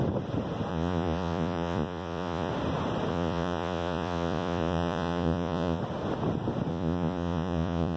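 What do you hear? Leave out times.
Steady roar of the flood-swollen Iguaçu River, muddy water churning through rapids and pouring over the falls just below.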